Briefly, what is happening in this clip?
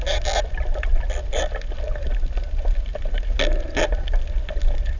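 Underwater sound heard through a camera's waterproof housing while snorkeling over a reef: a steady muffled rush and low rumble of moving water, with scattered sharp clicks and crackles throughout.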